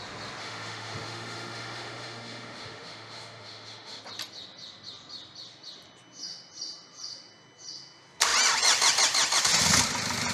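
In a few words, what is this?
car engine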